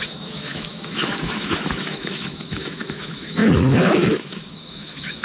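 Steady high insect chirring in the background. About three and a half seconds in comes a short, louder, rough low sound lasting under a second, alongside a few faint clicks and rustles of gear being handled.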